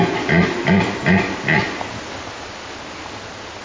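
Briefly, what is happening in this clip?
Red deer stag, a twelve-pointer, roaring in the rut.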